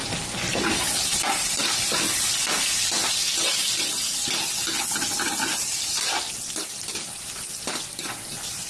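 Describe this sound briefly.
Chopped ginger, onion and garlic sizzling in hot oil in an aluminium wok as they are stirred, with sharp taps of the utensil against the pan.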